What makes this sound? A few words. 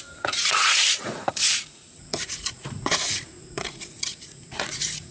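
hand work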